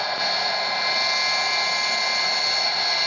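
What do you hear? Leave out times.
Radio-controlled model helicopter's small gas turbine engine running in flight: a steady high-pitched whine of several held tones over a hiss.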